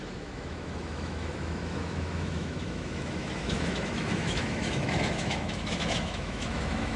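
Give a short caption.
Passing road traffic.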